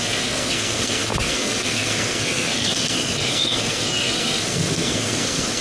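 Steady outdoor background hiss with a small bird chirping a few times midway, and a single light click about a second in.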